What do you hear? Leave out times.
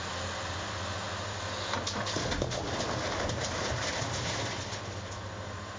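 Large diesel engines of a Hitachi hydraulic excavator and a Komatsu 405 rigid dump truck running steadily in a steady low drone.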